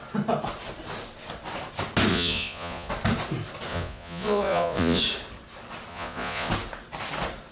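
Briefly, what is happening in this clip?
Boxing-gloved punches and kicks landing on leather focus mitts.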